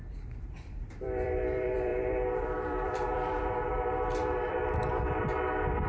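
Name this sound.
train horn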